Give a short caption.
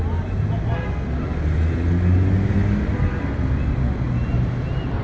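Street traffic.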